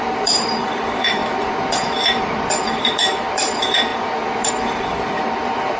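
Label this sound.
spoon and bowl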